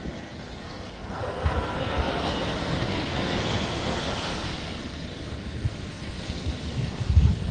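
Ocean surf: a wave breaks and washes in, swelling about one and a half seconds in and fading after a few seconds, with wind gusting on the microphone near the end.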